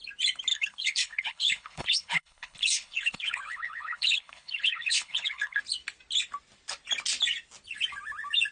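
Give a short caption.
Male budgerigar warbling.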